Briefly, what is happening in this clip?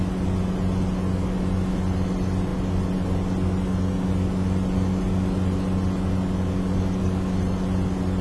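A steady low electrical hum.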